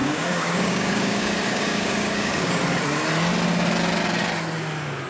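Car engine revving hard while its tyres spin and screech on asphalt in a smoky wheelspin launch. The engine note rises and falls a few times, and the sound eases off near the end.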